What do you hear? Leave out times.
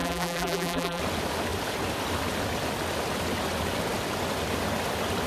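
Mountain stream flowing, a steady, even rush of water.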